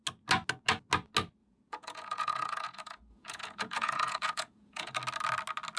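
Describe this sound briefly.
Small magnetic balls clicking and snapping together as sheets and strands of them are handled, in quick runs of sharp clicks with some longer stretches of rattling.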